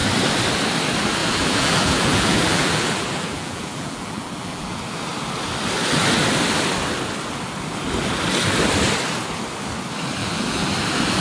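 Lake waves washing onto a sandy beach, the surf noise swelling and fading every few seconds.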